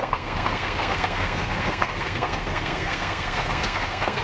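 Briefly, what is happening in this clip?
Steady ride noise of an open garden shuttle buggy on the move, tyre and wind noise, with the odd knock.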